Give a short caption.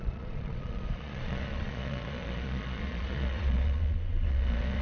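Daihatsu Rocky's 1.0-litre three-cylinder turbo engine running while driving, picked up by a microphone inside the engine bay along with road noise.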